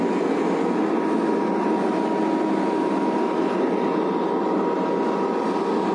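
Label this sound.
paver engine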